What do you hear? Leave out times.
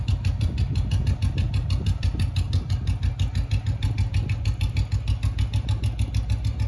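Royal Enfield Bullet 350's single-cylinder four-stroke engine idling loudly, with a steady, even thump.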